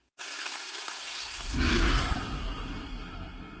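A rushing noise starts suddenly, swells to a loud low rumble about two seconds in, then slowly fades.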